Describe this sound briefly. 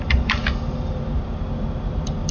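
Scattered clicks of a computer keyboard and mouse, single and in quick pairs, spread irregularly over a steady low hum.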